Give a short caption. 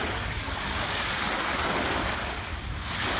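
Small waves washing up on a sandy beach.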